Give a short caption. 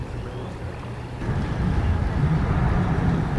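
Low, steady rumble of a sailing yacht motoring under engine power, mixed with wind buffeting the microphone.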